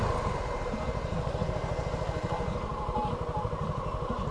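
Suzuki V-Strom SX 250's single-cylinder engine idling, its exhaust pulses coming in a steady, even beat.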